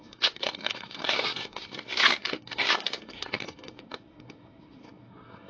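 2008 Upper Deck Spectrum baseball cards being handled and flipped through by hand: a run of quick papery rustles and slides, several a second. The rustling dies down about four seconds in.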